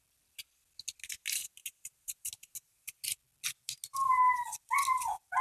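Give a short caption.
Crinkling of a paper candy wrapper: a run of sharp, uneven crackles.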